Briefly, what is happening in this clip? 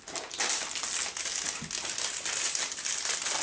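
Wrapper of an individually wrapped Japanese rice cracker being unwrapped by hand, with a steady run of many small crinkles and crackles.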